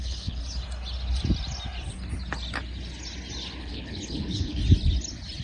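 Small songbirds chirping and singing continuously in the background over a steady low rumble, with a few soft knocks from handling the bird, the loudest about four and a half seconds in.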